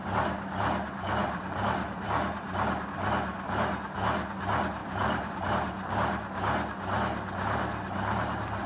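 GM PD-4501 Scenicruiser bus's diesel engine running in the open rear engine bay, its sound rising and falling about twice a second, then settling into a steady idle near the end. It is running again after five years sitting unused.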